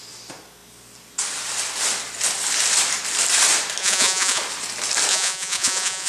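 Paper cheeseburger wrapper crinkling as it is handled, starting suddenly about one and a half seconds in and going on in uneven rustles; a couple of light taps come just before.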